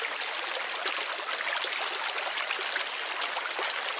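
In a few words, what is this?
stream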